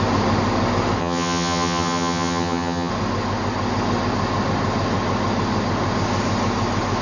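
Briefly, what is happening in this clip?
Chiltern Railways diesel multiple unit moving along the platform.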